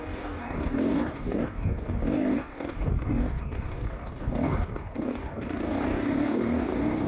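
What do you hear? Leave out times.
KTM enduro motorcycle engine ridden over rough ground, its revs rising and falling again and again with constant throttle changes, with frequent knocks and rattles from the bumps.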